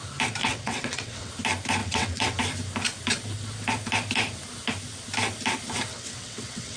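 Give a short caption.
Kitchen knife chopping on a wooden cutting board.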